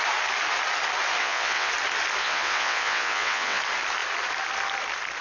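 A large theatre audience applauding steadily, the applause dying down near the end.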